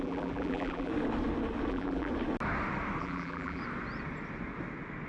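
Steady rolling and wind noise from riding a loaded touring bicycle along a paved path. About two and a half seconds in it cuts abruptly to a different, brighter steady hiss with a few faint high chirps.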